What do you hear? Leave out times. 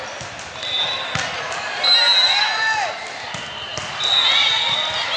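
Volleyball rally in a large, echoing sports hall: a few sharp hits of the ball and short high squeaks of athletic shoes on the court floor. Voices of players and spectators chatter underneath.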